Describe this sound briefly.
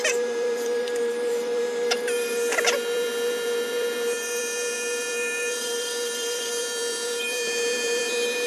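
Airbrush and its small compressor running with a steady hum, with air hissing from the airbrush as it blows across wet acrylic pour paint.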